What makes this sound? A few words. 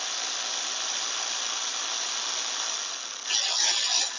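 electric ratchet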